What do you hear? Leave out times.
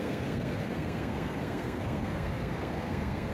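Steady rushing noise of small surf washing onto a sandy beach.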